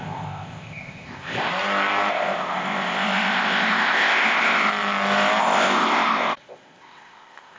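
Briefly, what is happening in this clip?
Two small hatchback rally cars driving hard, one after the other, each engine revving up through the gears with short pitch drops at every shift.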